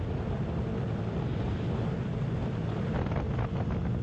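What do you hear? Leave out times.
Sea-Doo personal watercraft's engine running at speed, with wind buffeting the microphone and water rushing past.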